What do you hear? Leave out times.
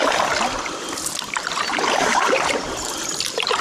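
Kayak paddle strokes in slow river water.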